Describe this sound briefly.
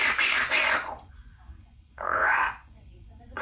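Congo African grey parrot chattering in speech-like mumbles and calls, four short bursts with pauses between, the first a pitched, voice-like call.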